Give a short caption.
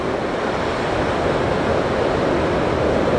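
Surf breaking on a sandy beach, a steady rushing wash of waves, with some wind on the microphone.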